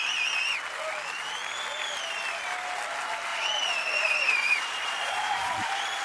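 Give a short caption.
Live concert audience applauding and cheering, played in reverse.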